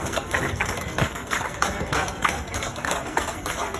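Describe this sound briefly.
A crowd of children and adults clapping, a dense, continuous patter of many handclaps.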